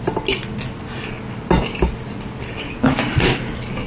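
Close eating sounds of a person eating rice and chicken by hand: chewing with a few short smacks and clicks, the loudest about three and a half seconds in.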